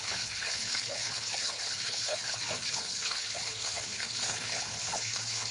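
Turkeys calling: a string of short, rising clucks and yelps, about two a second, over a steady hiss of running creek water.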